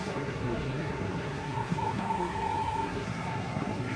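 Steady low outdoor rumble, typical of road traffic, with a faint steady tone for about a second near the middle.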